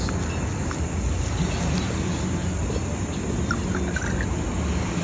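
Steady outdoor background rush with a few faint clicks and taps.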